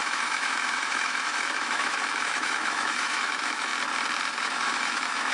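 Falk 1442/0 toy steam engine running steadily under live steam, its base rattling against the wooden table from the engine's vibration.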